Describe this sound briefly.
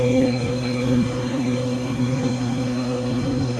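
A woman's voice holding one long, steady sung note, a healing tone, unchanging in pitch throughout. A low electrical hum runs beneath it.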